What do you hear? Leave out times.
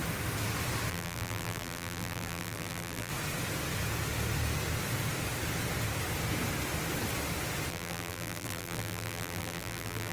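Heavy rain falling steadily, a dense even hiss, with a low rumble underneath that swells and fades several times.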